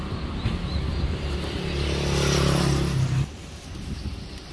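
A motor vehicle's engine passing close by on the road, growing louder, then cut off abruptly about three and a half seconds in, leaving light street background.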